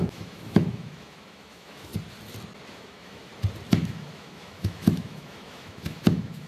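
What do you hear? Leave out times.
Cleaver chopping carrot into cubes on a wooden cutting board: about ten sharp knocks of the blade on the board, irregularly spaced and often in close pairs.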